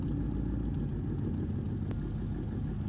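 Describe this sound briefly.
1997 Ford F-150's 5.4-litre Triton V8 idling steadily through its true dual exhaust, moments after its first start on fresh oil.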